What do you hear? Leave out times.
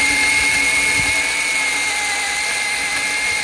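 A 21 V cordless electric chainsaw's motor running with a steady high whine.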